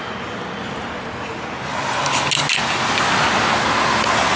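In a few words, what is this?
urban ambience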